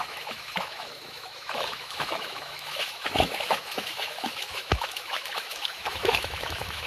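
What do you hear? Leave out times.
Shallow stream rushing and trickling, with irregular splashes as a dog wades through the water.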